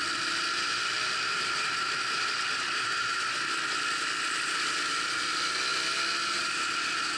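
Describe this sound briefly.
Motorcycle engine running at a steady cruising pace, heard from on the moving bike, with a constant high whine and wind and road noise.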